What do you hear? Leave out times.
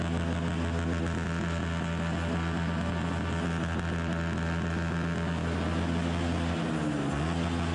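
Small-displacement supermoto motorcycle engines revving inside an underground car park.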